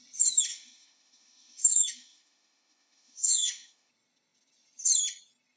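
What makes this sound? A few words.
flying squirrel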